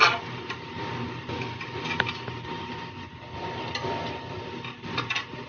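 Scattered small clicks and clinks of hand tools and a tool tray while a cutoff saw's blade guard is handled and fitted, the sharpest clatter about a quarter second in, over a faint steady hum.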